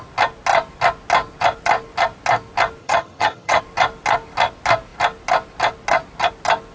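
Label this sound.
ticking clock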